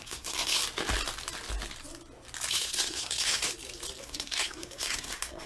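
Foil trading-card pack crinkling and tearing as it is ripped open by hand, in several crackly bursts about a second apart.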